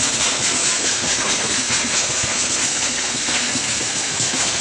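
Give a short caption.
Heavy freight train of open gondola wagons rolling past: a steady rumble of steel wheels on rail, with a rapid clickety-clack as the wheelsets cross rail joints.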